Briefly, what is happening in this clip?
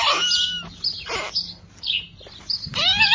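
Domestic cat meowing, a series of meows, the last two long and held level in pitch, with small birds chirping in the background.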